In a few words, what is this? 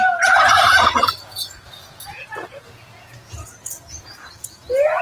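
bird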